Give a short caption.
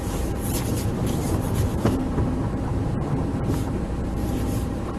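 Steady low rumble of a car being driven, heard from inside the cabin.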